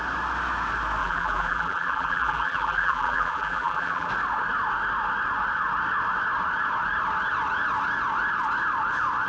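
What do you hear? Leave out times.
Emergency vehicle siren on a fast yelp.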